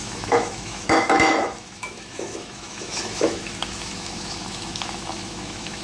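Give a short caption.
Cut okra sizzling in hot oil in a kadai while a wire-mesh spider strainer scoops the pieces out, with scattered scrapes and clinks of the strainer against the pan.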